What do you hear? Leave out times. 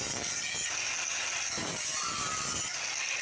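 Electric angle grinder with a thin abrasive cut-off disc cutting through a stainless steel tube. The loud, steady grinding noise breaks briefly a few times as the disc is eased off and set back into the cut.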